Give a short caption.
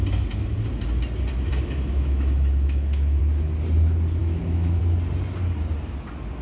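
New York City Subway train running on the rails.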